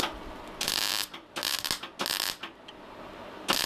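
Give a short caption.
Electric angle grinder running steadily against the steel differential housing of a Land Rover Series 3 axle.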